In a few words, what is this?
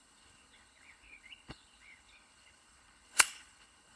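golf club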